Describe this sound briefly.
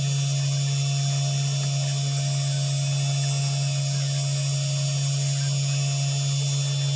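Mini CNC 3018 Pro's 775-type DC spindle motor running steadily at speed while its bit engraves into modelling clay: a loud, even hum with a fixed higher whine.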